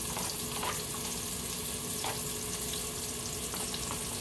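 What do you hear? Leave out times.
Chopped onions frying in oil in a pot: a faint, steady sizzle with scattered light knocks of a wooden spoon stirring them.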